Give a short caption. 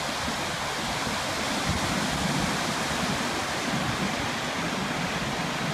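Ocean surf breaking and washing up a sandy beach: a steady rush of noise, with a little wind buffeting the microphone.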